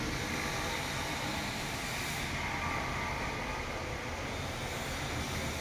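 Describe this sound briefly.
Steady low rumbling background noise of a city, with no single source standing out.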